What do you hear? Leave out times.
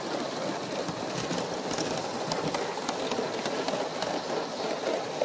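Gauge 1 live-steam model locomotive running with its train of coaches: a faint steady hiss with light, irregular clicking from the wheels on the track.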